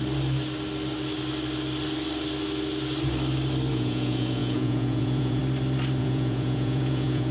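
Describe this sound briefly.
Greenworks 2000 psi electric pressure washer running steadily, with a strong hum from its motor and pump and the hiss of water jetting from a spinning surface cleaner onto plastic trays.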